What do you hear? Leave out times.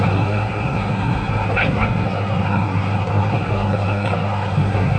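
JCB 3DX backhoe loader's diesel engine running steadily as the backhoe arm digs and swings.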